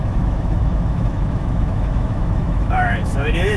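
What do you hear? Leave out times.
Steady low drone of a semi truck's engine and tyres heard from inside the cab while cruising at highway speed. Brief snatches of speech come and go over it.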